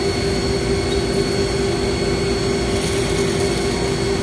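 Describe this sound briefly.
Bridgeport Series I vertical milling machine running with a steady, even hum from its head, with two sharp clicks late on as its controls are worked.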